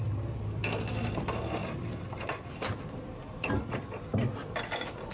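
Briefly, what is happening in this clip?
Irregular metallic clinks, clacks and knocks as an electric kiln's metal door is opened and shut and a 10 mm rebar rod is handled with metal tongs in its chamber.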